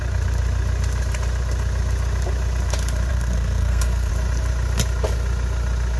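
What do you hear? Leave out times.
Off-road 4x4's engine idling steadily.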